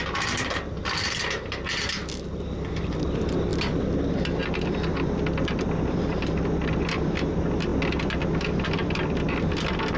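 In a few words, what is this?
tire chains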